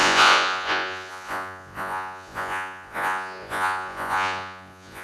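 Table tennis rally: the celluloid ball clicking off the paddles and the table in an even rhythm, about two hits a second, each with a short echo.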